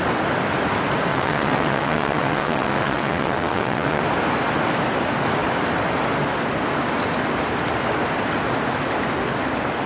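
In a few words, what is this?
ship engine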